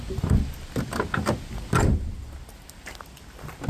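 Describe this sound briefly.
Footsteps crunching on gravel beside a Land Rover Discovery 2.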